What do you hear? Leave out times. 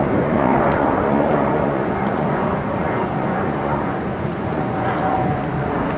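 Distant engine noise.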